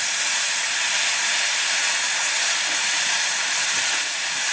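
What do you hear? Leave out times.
Vale of Rheidol narrow-gauge 2-6-2 tank steam locomotive pulling away.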